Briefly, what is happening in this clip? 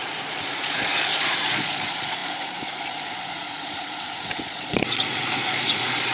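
Rushing tyre-and-air noise of road-racing bicycles passing close.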